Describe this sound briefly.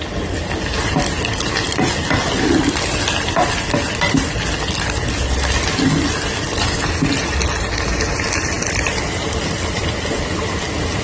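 Chopped hot peppers sizzling as they sauté in olive oil in a non-stick pot, stirred with a wooden spoon that scrapes through them and now and then taps against the pan.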